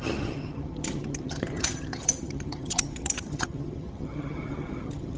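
Glass dropper and glass serum bottle clicking and clinking, a quick run of small sharp taps with some ringing tinkles. Then softer rubbing and a few more clicks as fingers work close to the microphone.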